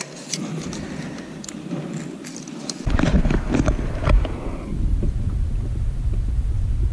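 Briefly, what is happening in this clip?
Light clicks and rattles of fish-handling gear.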